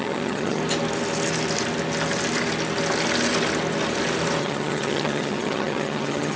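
Distilled water pouring steadily from a plastic gallon jug into a narrow-necked plastic jug.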